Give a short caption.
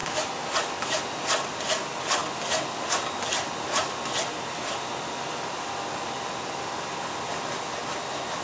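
Tanned coyote hide being broken.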